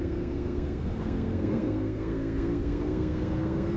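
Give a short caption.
KTM 1290 Super Adventure R's V-twin engine running under way, its pitch rising and falling with the throttle, heard from the rider's camera with wind noise.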